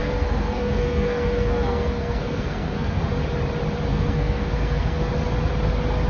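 Dennis Enviro 400 double-decker bus running, heard from inside the lower deck: a low engine and road rumble with a steady whine.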